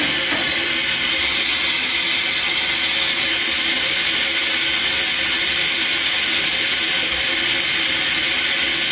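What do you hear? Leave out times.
Bathtub faucet running a steady stream into shallow water in the tub.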